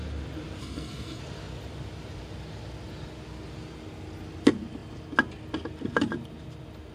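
A low steady hum, then a handful of sharp knocks and clicks from about four and a half seconds in, with a loud close pair near the end.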